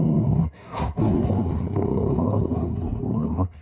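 A man imitating a stag's rutting roar with his own voice: two long, deep roars with a short break about a second in.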